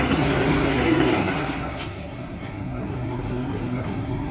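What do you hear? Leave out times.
A tractor engine runs steadily, driving a mounted air-blast sprayer whose fan blows a rushing stream of air and spray.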